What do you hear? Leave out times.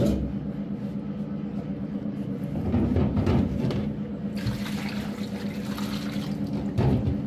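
Washing up at a metal kitchen sink.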